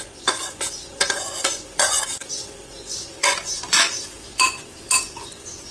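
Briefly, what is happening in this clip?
A metal spoon clinking and scraping against a glass bowl in many irregular taps as chopped vegetables and spices are tipped in and stirred into a thick tomato sauce.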